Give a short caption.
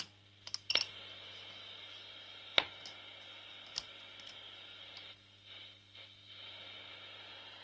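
Grundig Satellit 6000 portable radio's loudspeaker giving a steady hiss of static with a low hum while it is being tuned. The hiss is broken by about six sharp clicks from handling its controls.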